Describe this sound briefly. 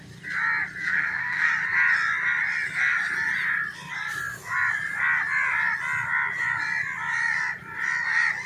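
Many crows cawing at once, their calls overlapping into a continuous chorus.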